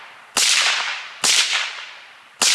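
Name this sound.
rifle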